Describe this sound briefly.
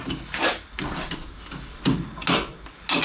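Irregular metallic clinks and knocks in short clusters as the cam locks on a D1-8 lathe spindle are loosened to take off a four-jaw chuck, with the chuck turned by hand between them.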